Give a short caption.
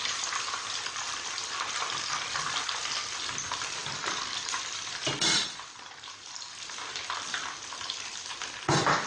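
Breaded pork schnitzel shallow-frying in hot oil in a pan: a steady sizzle and crackle.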